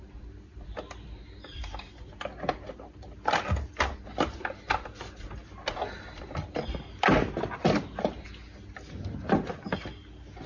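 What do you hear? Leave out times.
Irregular clicks and knocks of parts and hand tools being handled in a diesel truck's engine bay.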